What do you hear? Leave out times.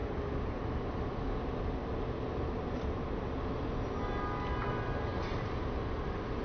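Steady city street traffic noise, a constant rumble of passing and idling vehicles.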